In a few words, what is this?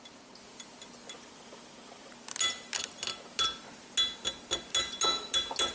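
strainer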